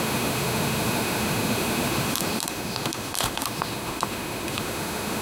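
A quick run of about ten sharp clicks and taps over two seconds, with two fainter ticks near the end, over a steady hiss: handling noise from the camera.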